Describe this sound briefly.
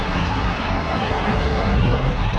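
Steady low rumble of wind on the microphone and road traffic, heard from a moving bicycle.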